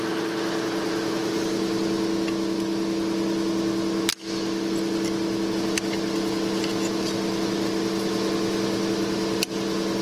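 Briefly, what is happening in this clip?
Metal lathe running steadily while a carbide tool turns a stainless steel flange, machining off an old weld; a steady spindle and motor hum with a few constant tones, broken off abruptly several times.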